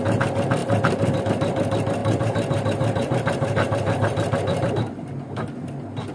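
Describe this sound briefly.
Computerised embroidery machine stitching at speed: a rapid, even needle rattle over a steady motor hum.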